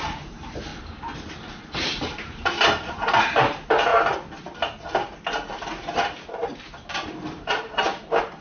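Thin sheet-metal panels clanking and rattling as they are handled and fitted against a battery module stack: a busy run of sharp metallic knocks and clicks, heaviest from about one and a half seconds in, with one loud clank near the end.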